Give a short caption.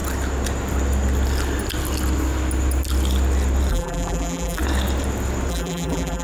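Close-miked chewing of a mutton curry meal eaten by hand, with irregular wet smacks and clicks of the mouth and fingers. A steady low hum runs underneath.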